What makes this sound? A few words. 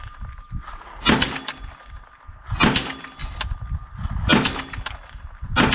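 pistol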